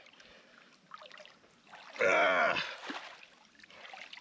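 Water sloshing and splashing around a person wading in a shallow river, with dripping as a lost shoe is pulled up out of the water. About two seconds in comes a short, loud vocal grunt.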